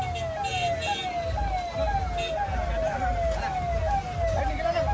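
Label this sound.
siren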